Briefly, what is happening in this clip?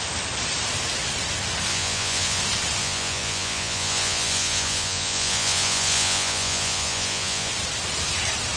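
Wind rushing through the leaves of the trees and buffeting the microphone: a steady hiss with a low rumble underneath, swelling briefly a few times as gusts pass.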